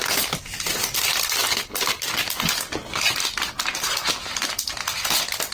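Clear plastic packaging sleeve crinkling and crackling in irregular bursts as a paper photo frame is handled and slid back into it.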